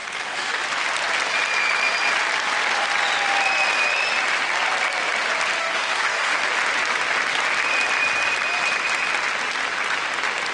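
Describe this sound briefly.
Large indoor audience applauding.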